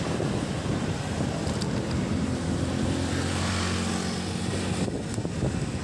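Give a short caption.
Wind buffeting the microphone over the noise of road traffic.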